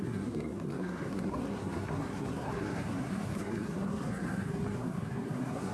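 Steady low drone of a sportfishing boat's engine running while the boat holds position, with one sharp click just after the start.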